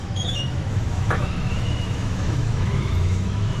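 Steady low rumble of street traffic, with one brief knock about a second in.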